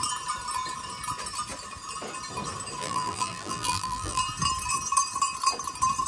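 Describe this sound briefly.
Bells on a herd of goats clanking and jingling together without a break as the animals crowd along a dirt trail.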